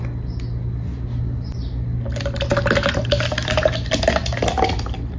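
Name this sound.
liquid pouring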